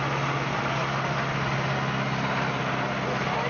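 Valtra farm tractor's diesel engine running under heavy load at a steady pitch as it drags a weight-transfer pulling sled.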